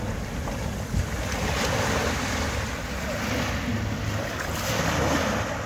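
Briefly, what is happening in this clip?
Sea waves breaking and washing on a shore, with wind rumbling on the microphone.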